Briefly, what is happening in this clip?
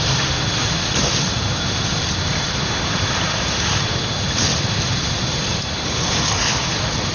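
Water splashing in a shallow river.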